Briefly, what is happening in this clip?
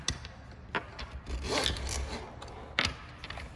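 Nylon webbing strap of a scuba harness being pulled and slid through the keepers of a backplate pad, scraping and rubbing, with irregular knocks of the backplate and strap hardware on a wooden table.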